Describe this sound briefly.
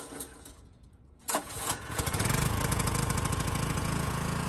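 Wisconsin Robin gas engine on a walk-behind core aerator being started. A first try turns it over briefly without catching.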